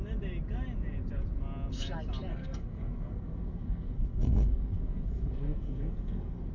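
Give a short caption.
Steady low road and engine rumble heard from inside a car cruising at highway speed.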